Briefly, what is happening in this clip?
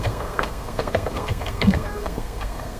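Computer keyboard typing: a run of faint, quick keystrokes as a short line of code is entered.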